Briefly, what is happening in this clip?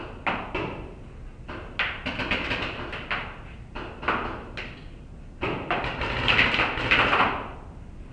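Paintball markers firing in a large echoing hall: irregular sharp pops, some single, some in quick runs.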